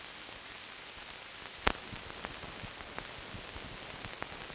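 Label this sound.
film soundtrack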